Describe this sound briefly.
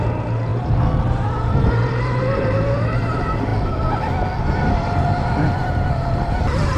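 Stark Varg electric dirt bike's motor whining as it is ridden, its pitch rising and falling with throttle and speed, over a steady rush of noise.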